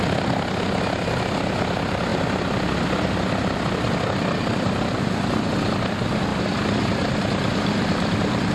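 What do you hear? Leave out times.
A Douglas Dakota's two Pratt & Whitney R-1830 Twin Wasp radial engines idling steadily on the ground, propellers turning.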